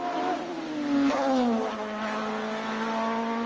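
Hillclimb racing prototype's engine at high revs passing close by. Its pitch drops sharply as it goes past, about a second in, then holds steady as the car pulls away up the road.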